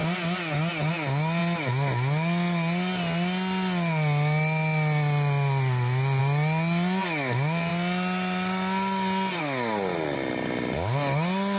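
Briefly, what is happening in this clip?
Stihl MS 382 two-stroke chainsaw cutting into a large rain tree trunk.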